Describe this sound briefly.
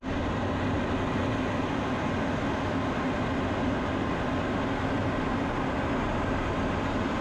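Steady in-flight cockpit noise of a Cessna Citation M2 business jet in cruise: a constant drone of airflow and engines.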